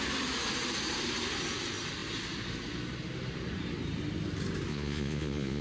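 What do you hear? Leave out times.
Airbus A321neo's Pratt & Whitney geared turbofan engines passing low overhead on final approach.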